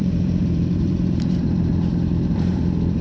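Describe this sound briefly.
Honda sport bike's engine, heard from the rider's seat: revs falling as the bike slows, a couple of rises and drops.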